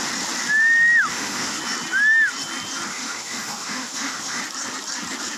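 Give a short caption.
A flock of hundreds of domestic ducks paddling and milling in a flooded rice field: a steady wash of splashing water with scattered quacking.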